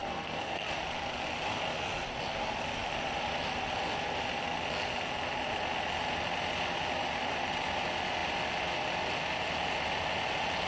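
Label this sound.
pocket bike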